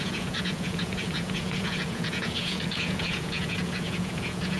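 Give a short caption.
Felt-tip marker writing on paper: a run of short squeaky, scratchy strokes as letters are drawn, over a faint steady low hum.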